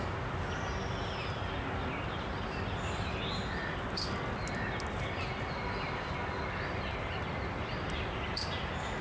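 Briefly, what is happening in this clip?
Steady outdoor ambient hiss with scattered short, high bird chirps and a few sharp ticks through it.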